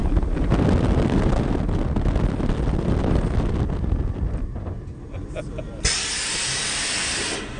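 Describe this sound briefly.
Wind blast and track noise of a B&M dive coaster train running through its course, heard from a camera mounted on the train.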